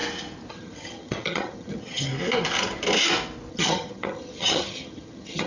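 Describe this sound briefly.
Short scraping and rubbing strokes, about a dozen and irregularly spaced, as a motorcycle control cable and its housing are worked and pushed into place by hand.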